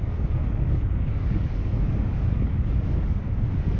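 Wind buffeting a GoPro's microphone as a bicycle coasts fast downhill: a steady, loud low rumble.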